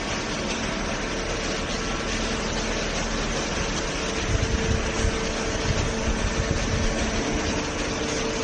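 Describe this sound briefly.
Cardboard baling line running: the hydraulic baler's power unit and the feed conveyor give a steady mechanical hum with a few faint steady tones.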